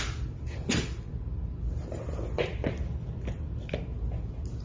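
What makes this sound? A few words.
dog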